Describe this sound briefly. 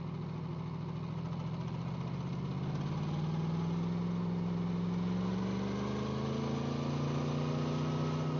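Yamaha MT-10's crossplane inline-four running through an Akrapovic exhaust, pulling up through the revs and holding them.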